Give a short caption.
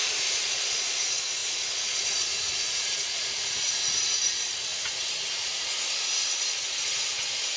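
Handheld corded circular saw starting suddenly a moment in and running steadily as it cuts across tongue-and-groove timber boards along a guide rail, trimming the gate's end to length.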